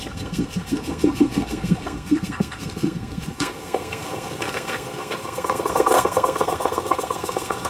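Phillips screwdriver driving a short screw through a metal bracket into a plastic grommet nut: a rapid run of small scratchy clicks that grows busier about halfway through, with one sharper click.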